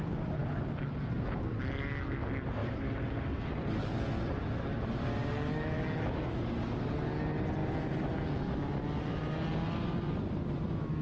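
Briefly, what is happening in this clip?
Four-cylinder Stinger 8 race car engine heard onboard. It runs loud and continuous, revving up and falling back over and over with the throttle, with the engines of the surrounding pack of race cars mixed in.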